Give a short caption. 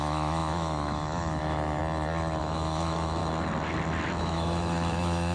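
Race-modified FM-80 two-stroke engine with an expansion-chamber exhaust, on a motorized bicycle, running hard under load. Its revs rise and fall as the throttle and terrain change.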